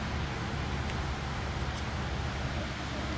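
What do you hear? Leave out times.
Steady low rumble with a few light clicks and taps from hand work in a car's under-hood fuse box.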